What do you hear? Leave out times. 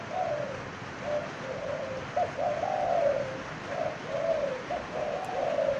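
Spotted dove cooing.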